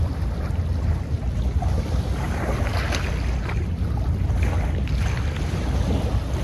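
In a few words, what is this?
lake waves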